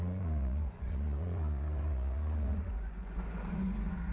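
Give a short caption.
UAZ-469 off-road vehicles' engines revving up and down, labouring in low gear as they push through deep mud ruts.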